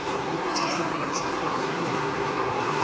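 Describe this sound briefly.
Light rain hissing steadily.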